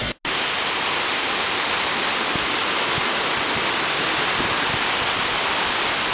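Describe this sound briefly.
Ocean surf breaking and churning on a rocky shore.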